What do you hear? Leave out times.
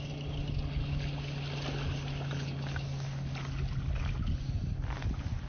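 A hooked bass splashing at the surface as it is reeled to the boat on a baitcasting reel.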